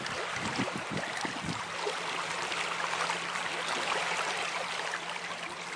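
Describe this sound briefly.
Small waves lapping and trickling over flat stones at the water's edge of a shallow rocky lake shore, an even washing hiss.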